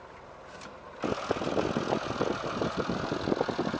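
A farm tractor's engine running loud with a fast, irregular clatter. It cuts in suddenly about a second in, after a quieter start.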